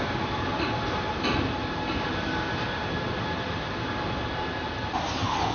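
Steady machinery din of a car body shop, with a few light knocks, and a broad hiss that comes in about five seconds in.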